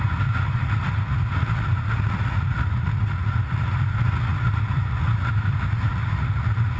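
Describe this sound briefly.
Road vehicle cruising at a steady speed: a constant, unchanging noise of engine, tyres and wind with a strong low hum.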